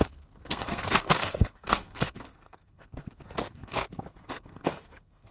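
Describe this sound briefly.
Thin plastic shopping bags stuffed with clothes crinkling and rustling as they are handled, in irregular bursts with sharp crackles.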